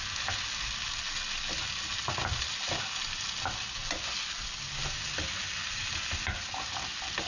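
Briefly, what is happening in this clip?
Chopped asparagus frying in a non-stick pan with onion and tomato, a steady sizzle, while a wooden spoon stirs it, giving scattered knocks and scrapes against the pan.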